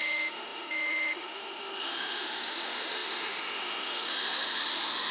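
RC Mercedes-Benz SK 3544 8x8 truck's Servonaut sound module playing reversing beeps, which stop about a second in. Its simulated diesel engine sound then runs on, getting a little louder and higher toward the end as the truck drives off.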